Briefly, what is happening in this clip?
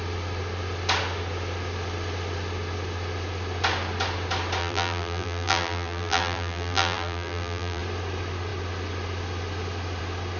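A heavy crane's engine runs with a steady low hum, while sharp metallic knocks ring out on the steel: one knock.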